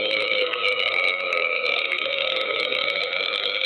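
One long, loud belch of about four seconds at a nearly steady pitch, brought up by a 24 oz beer that was just shotgunned.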